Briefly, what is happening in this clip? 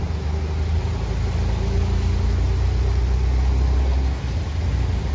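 Auto-rickshaw's small single-cylinder engine running as it drives, heard from inside the open cabin, with a steady hiss of heavy rain and wet road underneath the low engine rumble.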